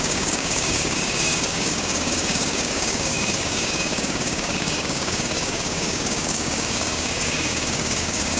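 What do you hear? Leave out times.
Black Hawk military helicopter running steadily close by: a fast, even rotor chop with a thin, steady high turbine whine over it.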